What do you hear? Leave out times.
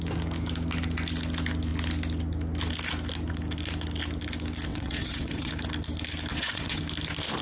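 Foil Pokémon booster pack wrappers crinkling and tearing as they are opened by hand, in two stretches of sharp rustling with a short lull between.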